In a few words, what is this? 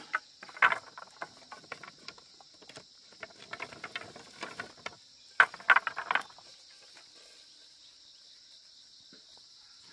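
sticks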